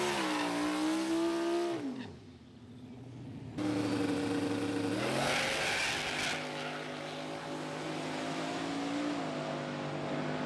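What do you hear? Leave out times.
Turbocharged 6.0-litre aluminium LS V8 of a drag-built Monte Carlo running.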